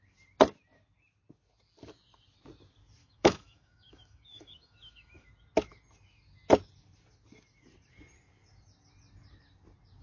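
Hultafors 1500 g Agdor axe chopping into a log: four sharp blows at uneven intervals, the last two about a second apart. Birds chirp faintly between them.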